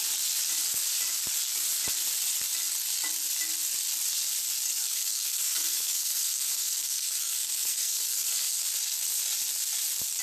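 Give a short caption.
Garlic cloves, shallots and green chillies sizzling in hot mustard oil in a small kadai, stirred with a steel spatula that scrapes and clicks against the pan.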